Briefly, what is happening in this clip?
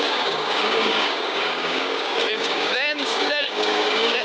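In-cabin sound of a 1983 Audi Quattro Group B rally car's turbocharged five-cylinder engine at racing speed on a snowy stage. The engine note climbs and drops with throttle and gear changes.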